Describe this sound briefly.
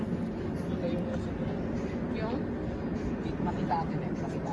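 Open-air ambience: a steady low rumble, with a few short snatches of indistinct voices of people talking in the background.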